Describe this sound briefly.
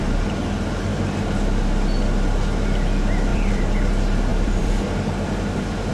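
Steady hum and hiss of aquarium pumps and filters running.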